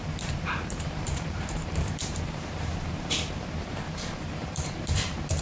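Typing on a computer keyboard: faint, irregular key clicks in short runs.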